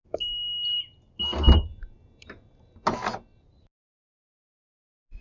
Sound effects > Vehicles
van trunk open and closing sounds
Sound recordings of a van trunk oepning and closing sound.
auto, automobile, automobiles, car, close, closing, door, doors, foley, impact, machine, machinery, mech, mechanical, metal, mobile, open, opening, shut, slam, trunk, van